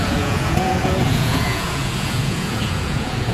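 Busy city street traffic, mostly motor scooters and motorcycles riding past with their engines running, over steady road noise.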